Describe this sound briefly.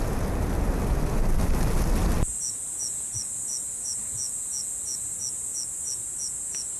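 A rushing noise gives way abruptly to insects trilling.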